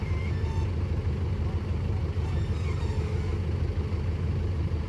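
Diesel engines of an excavator and dump truck running steadily, a continuous low rumble.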